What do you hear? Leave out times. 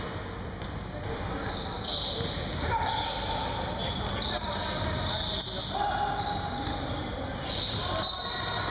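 A basketball bouncing on a hardwood gym floor during a game, with voices of players and onlookers talking and calling out across a large, echoing gym.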